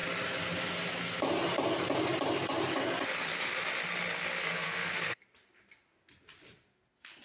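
Loud, steady rushing noise with a faint low hum in it, cutting off suddenly about five seconds in. Light clicks and taps follow, from hands handling parts on the door motor.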